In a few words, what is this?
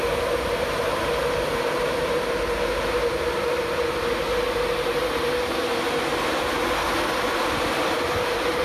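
electric locomotive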